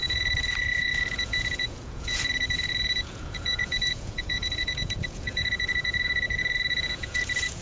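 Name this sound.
pinpointer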